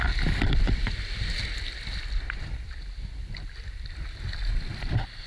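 Wind buffeting the microphone over shallow surf washing at the water's edge, with several sharp knocks and rumbles in the first second.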